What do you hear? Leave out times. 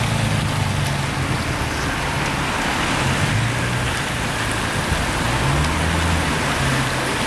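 Wet-road traffic in the rain: a steady hiss of rain and tyres on wet tarmac, with the low engine rumble of a Bentley Continental GT moving off slowly, swelling and fading.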